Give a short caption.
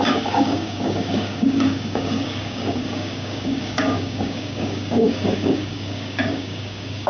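Meat frying in oil in pots on a gas stove with a faint steady sizzle.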